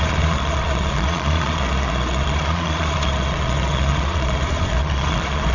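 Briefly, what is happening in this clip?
Belarus MTZ 820 tractor's four-cylinder diesel engine running under heavy load, blowing black smoke, while hauling a Kubota DC-105X combine harvester out of deep mud, with the combine's diesel also running.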